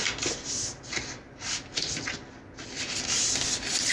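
Thin cardboard of a die-cut box blank rubbing and rustling as hands fold and crease its flaps and shift it on a cutting mat: several short, irregular scrapes with brief pauses between them.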